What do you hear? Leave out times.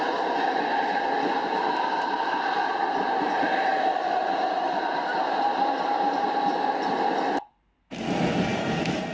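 A huge stadium crowd of football ultras chanting together as one dense, steady mass of voices.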